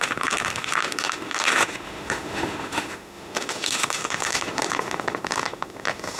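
Crinkling of a silvery anti-static bag being handled and opened by hand: quick, sharp crackles in two bouts, with a lull of about a second and a half between them.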